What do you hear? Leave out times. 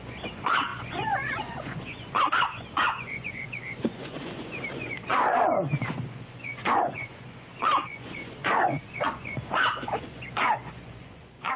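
Small shaggy mixed-breed dog barking repeatedly, about a dozen sharp barks at uneven intervals, each dropping in pitch.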